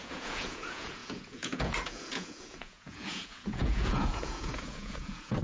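Car door of a 1988 VW Golf Mk1 Cabriolet being opened and the driver getting in: scattered clicks and a knock, then two sharp thuds near the end, the second and loudest as the door is pulled shut.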